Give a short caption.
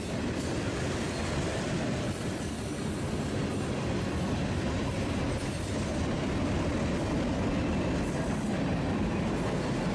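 Freight cars rolling past at speed: a steady loud rumble and clatter of steel wheels on the rails.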